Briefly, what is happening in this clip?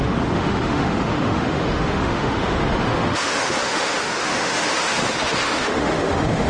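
Surf surging and washing around coastal rocks, with wind rumbling on the microphone.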